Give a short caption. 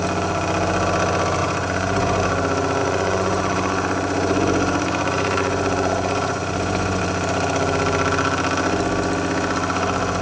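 CTV36 drill-milling machine running with its face-milling cutter at about 1000 rpm.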